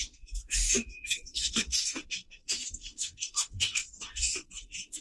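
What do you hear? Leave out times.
Close-miked chewing and mouth sounds of a person eating rice, curry and fried prawns by hand: a dense run of quick, crisp, wet clicks.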